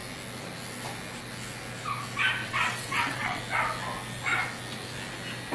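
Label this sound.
dog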